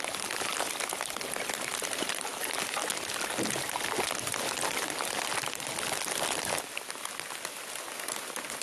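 Rain falling, with many close drops ticking sharply. About six and a half seconds in it turns quieter, with sparser drops.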